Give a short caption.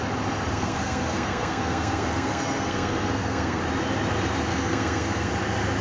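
Four GE Evolution-series diesel locomotives, with V12 four-stroke engines, chugging under load as they haul a double-stack container train.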